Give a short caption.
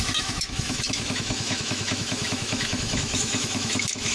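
Steady, fast-pulsing rumble of the model steam traction engine's blower drawing draft through the coal fire to burn it down. Scattered clicks and scrapes come from a poker stirring the coals on the firebox grate.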